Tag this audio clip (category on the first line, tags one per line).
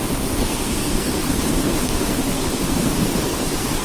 Soundscapes > Nature
weather-data
nature
Dendrophone
field-recording
natural-soundscape
modified-soundscape
phenological-recording
soundscape
sound-installation
alice-holt-forest
data-to-sound
artistic-intervention
raspberry-pi